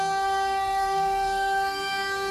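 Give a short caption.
Business Start CNC router spindle running at a steady high-pitched whine as the cutter surfaces its plywood table, with a few brief dips along the way.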